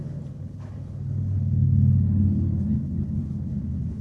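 A low rumble that swells to its loudest around the middle and fades toward the end, with a couple of faint light ticks in the first second.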